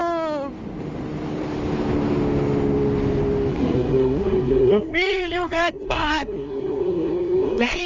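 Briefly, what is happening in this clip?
Kawasaki Ninja H2's supercharged inline-four running under way.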